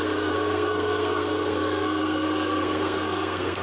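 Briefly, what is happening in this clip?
Four 5-horsepower three-phase motors running steadily under load, two on the 60 Hz mains and two fed by a 30 horsepower variable frequency drive at 65 Hz: an even electrical hum with a thin, high, steady whine over it. A few faint clicks sound over the hum.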